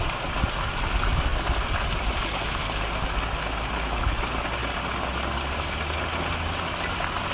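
Water splashing steadily from a fountain jet falling into a lake, with a low rumble underneath.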